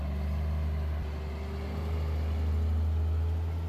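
Scania semi-truck's diesel engine running in a steady low drone as the truck crawls through deep mud.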